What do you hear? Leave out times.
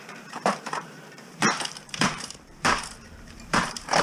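Repeated hammer and bar blows on an aluminum extrusion lying on a concrete floor, knocking chunks of debris loose from it.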